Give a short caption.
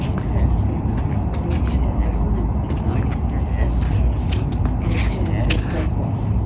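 Soccer ball taps and sneaker scuffs on a concrete driveway: many short, irregular knocks and scrapes over a steady low rumble.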